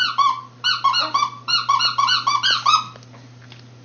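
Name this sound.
squeak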